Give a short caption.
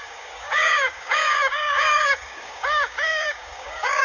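Recorded calls of a Lear's macaw played back.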